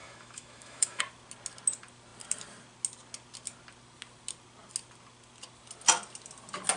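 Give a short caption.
Light, irregular metallic clicks and taps of locking pliers and a small wire connector being worked onto the ignition stator plate of a 1974 Honda XR75 engine.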